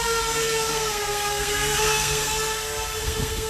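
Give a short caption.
Z-2 RC bicopter's two electric motors and rotors hovering: a steady whine whose pitch wavers slightly.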